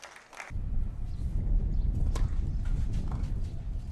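Wind buffeting the microphone at an outdoor tennis court: a loud, uneven low rumble that starts abruptly under a second in, with a single sharp tap near the middle.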